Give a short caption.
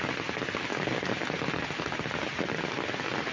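Heavy rain falling steadily on flooded ground and trees: an even, dense hiss of countless drops with fine close splashes, unchanging throughout.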